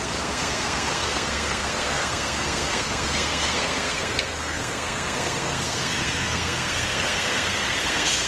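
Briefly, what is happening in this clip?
Steady city traffic noise with the low rumble of several diesel dump trucks idling in the street.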